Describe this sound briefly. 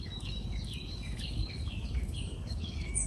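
Several small songbirds chirping and singing, with fast repeated trills, over a steady low outdoor rumble.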